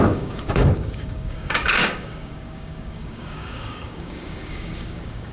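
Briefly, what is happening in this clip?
Hinged corrugated galvanized steel egg-box lid being shut and its metal latch worked by hand.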